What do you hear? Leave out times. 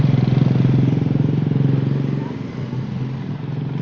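Motorcycle engine running in street traffic.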